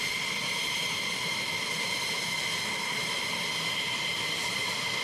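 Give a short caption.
F-16C Block 52 fighter's Pratt & Whitney F100 turbofan running at ground idle.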